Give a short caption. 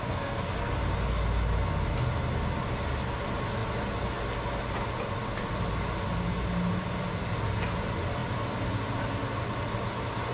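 Steady low mechanical hum.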